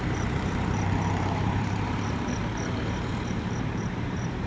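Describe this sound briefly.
Road traffic on a wide road: the engine hum and tyre noise of cars passing by, rising and falling.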